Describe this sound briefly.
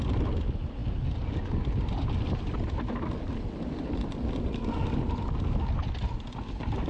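Mountain bike rolling fast along a dirt and gravel trail: a steady rumble of tyres on the ground with constant small rattles and clicks from the bike, and wind on the microphone.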